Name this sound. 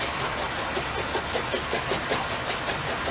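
ultrasonic sensor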